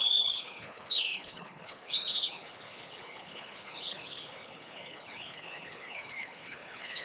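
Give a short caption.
Small birds chirping and singing in bursts.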